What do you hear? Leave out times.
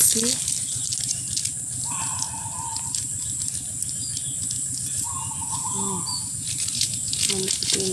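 Thin plastic bags crinkling and rustling in the hands as they are wrapped around Euphorbia flower heads, bagging them to catch the seeds before the capsules burst open.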